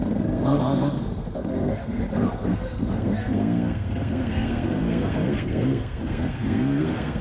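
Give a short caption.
Enduro motorcycle engine heard from the rider's helmet, revved in repeated short bursts.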